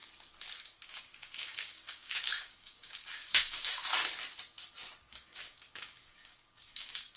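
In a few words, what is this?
foil wrapper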